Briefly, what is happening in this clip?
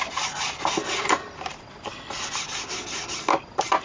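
Ink pad rubbed along the edges and corners of a paper card in repeated short scraping strokes.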